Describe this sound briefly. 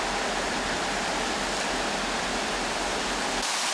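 Water of the Gefion Fountain pouring down its stepped stone basins.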